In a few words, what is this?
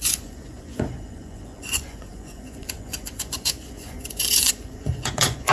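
pouring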